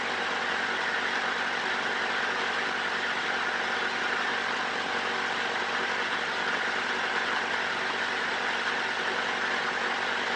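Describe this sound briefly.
A motor running at a steady speed: an even, unchanging drone with several steady hum tones under a layer of noise.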